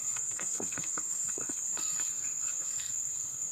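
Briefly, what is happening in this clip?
Forest insects keeping up a steady high-pitched drone.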